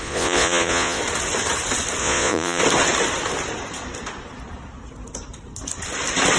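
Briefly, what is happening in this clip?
Salt water poured from a glass onto an iron rail and salt crystals on an acrylic shelf, splashing and trickling in several separate pours that swell and fade.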